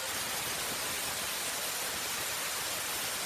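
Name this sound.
angle grinder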